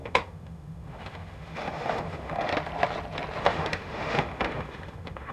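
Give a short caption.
Plastic bubble mailer being handled and opened, crinkling and crackling in irregular bursts.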